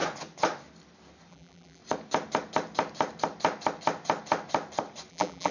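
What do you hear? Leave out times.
Kitchen knife rapidly chopping onion finely on a green plastic chopping board.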